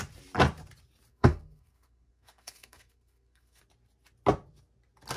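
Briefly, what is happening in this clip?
A deck of tarot cards being shuffled and handled, in irregular clattering bursts with short pauses between.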